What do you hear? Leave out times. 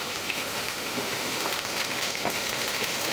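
Sliced onions and ginger-garlic paste frying in hot oil in a nonstick kadhai: a steady sizzle with light crackling as a silicone spatula stirs them.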